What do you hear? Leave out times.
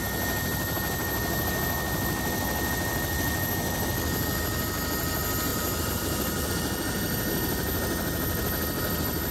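Helicopter engine and rotor noise heard from inside the cabin, steady.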